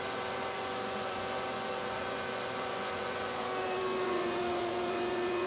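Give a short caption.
Wet/dry shop vacuum running with a steady motor whine while its hose nozzle sucks at a chiffon gown skirt.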